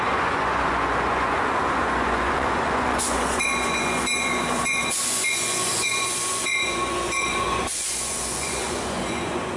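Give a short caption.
Trinity Railway Express diesel commuter train arriving at slow speed: the locomotive rumbles as it approaches.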